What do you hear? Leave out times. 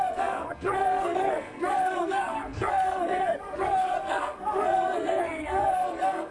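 A crowd of protesters shouting a chant together, loud and continuous, the raised voices repeating in a steady rhythm.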